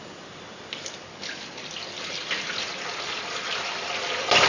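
Windshield washer fluid poured into a plastic funnel: a few faint drips, then a trickle that builds into a steady pour near the end.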